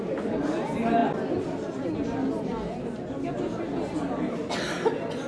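Indistinct chatter of many voices in a seated audience, with a single cough about four and a half seconds in.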